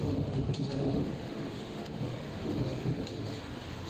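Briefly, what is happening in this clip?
Monsoon thunderstorm: a long, loud roll of thunder rumbling over steady rain.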